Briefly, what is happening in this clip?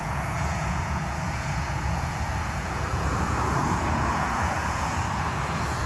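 Ryanair Boeing 737-800's twin CFM56-7B turbofan engines running at low taxi power as the jet taxis past.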